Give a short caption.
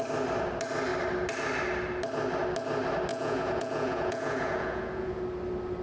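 Hammer striking a steel setting tool to expand a 3/8-inch drop-in anchor in a drilled concrete hole.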